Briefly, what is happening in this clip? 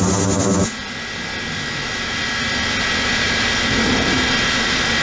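An ultrasonic cleaning tank's electric circulation pump runs with a steady motor hum and a high whine, and water churns in the tank.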